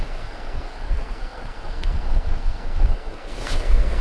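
Wind buffeting the camera's microphone: a gusty, uneven low rumble, with a brief rustle near the end.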